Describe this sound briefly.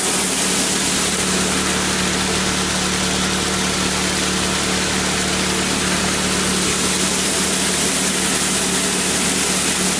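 Small engine-driven water pump running steadily with an even hum, over the rush of water through a sluice box.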